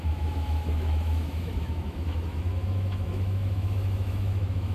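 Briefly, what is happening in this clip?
Motorboat engine running steadily: a deep, even drone with a faint steady whine above it.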